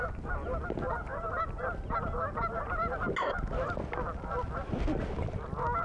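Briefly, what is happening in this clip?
A flock of geese honking over and over, many calls overlapping, with a low wind rumble on the microphone.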